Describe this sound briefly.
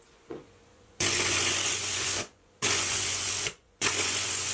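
High-voltage arc from a microwave oven transformer (about 2000 volts) burning into an apple: a loud hissing crackle over a steady low hum.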